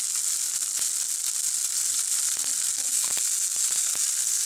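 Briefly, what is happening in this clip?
Sliced vegetables sizzling in oil in a steaming black karahi: a steady frying hiss.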